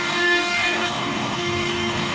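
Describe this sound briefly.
A CNC router spindle with a small cutter milling a brass plate under a coolant stream. It makes a steady motor whine and hum.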